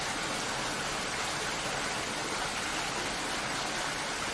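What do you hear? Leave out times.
Rain falling steadily, an even, unchanging hiss.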